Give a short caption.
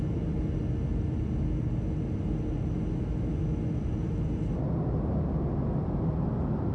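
Steady engine and airflow noise inside the cabin of a Boeing 737-300 climbing out.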